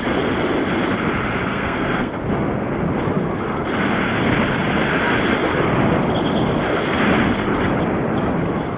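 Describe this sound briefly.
Wind rushing over an action camera's microphone in paragliding flight.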